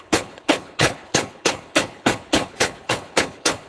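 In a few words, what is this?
gunfire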